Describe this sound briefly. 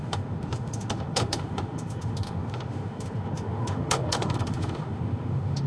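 Irregular metallic clicks and clinks of hand tools and bolts as the timing chain cover is bolted onto an LS engine.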